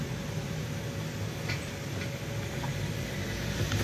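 Steady low rumble of a car driving along a road, engine and tyre noise heard from inside the moving car.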